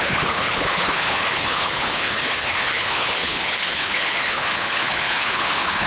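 Amtrak train hauled by an AEM-7 electric locomotive passing close by at speed: a loud, steady rush of wheel and rail noise.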